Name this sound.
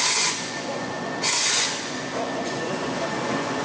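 machining centre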